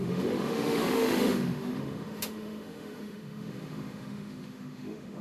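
A motor vehicle engine running and revving, its sound swelling to its loudest about a second in and then easing off. A single sharp click comes about two and a half seconds in.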